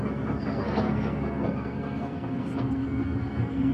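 Cable car machinery or gondola running with a steady mechanical hum over a low rumble; the hum's pitch steps up a little about halfway through.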